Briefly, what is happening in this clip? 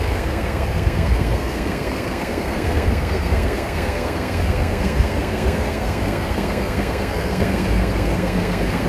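Fast, shallow river riffle rushing steadily, with the current breaking around a wader's legs.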